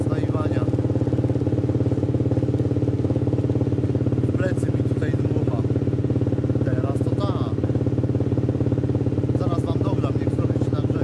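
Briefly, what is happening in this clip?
Dirt bike engine idling steadily through an FMF exhaust.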